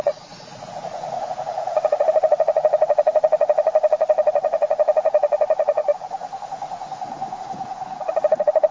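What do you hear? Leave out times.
Toads calling in chorus.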